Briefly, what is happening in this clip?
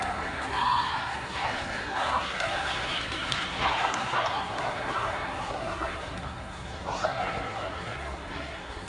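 Several voices of coaches and spectators shouting, overlapping and indistinct, urging on wrestlers.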